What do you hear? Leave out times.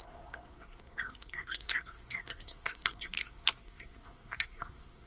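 A cat chewing and biting chunks of raw meat.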